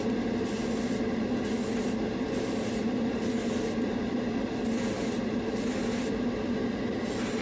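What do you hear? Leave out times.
Airbrush spraying solvent-based lacquer paint in short passes.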